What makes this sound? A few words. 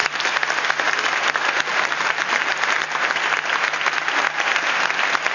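audience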